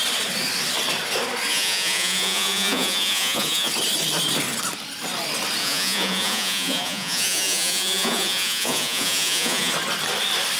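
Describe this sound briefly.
Electric radio-controlled monster trucks racing: a high motor-and-gear whine that rises and falls as the drivers work the throttle, with scattered knocks and clatters as the trucks bounce over the floor and ramps.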